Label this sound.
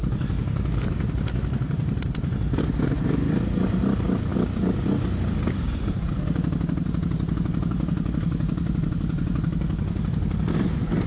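ATV engine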